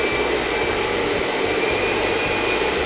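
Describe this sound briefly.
80 mm electric ducted fan of an XFly Sirius model jet running at speed.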